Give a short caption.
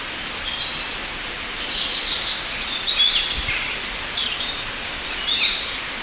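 Birds chirping and singing, many short high calls overlapping one another, over a faint steady hiss.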